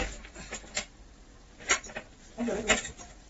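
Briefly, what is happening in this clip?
Scattered light clicks and knocks from the metal frame of a folding manual treadmill being handled and tilted.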